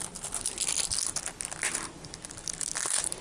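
Decades-old cellophane shrink-wrap being torn and crinkled off a cardboard trading-card box in irregular rustles, with a sharp click a little past halfway.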